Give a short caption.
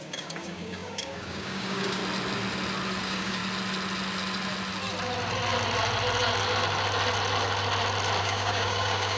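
Metal lathe running, spinning a truck axle shaft clamped by its flange in the chuck.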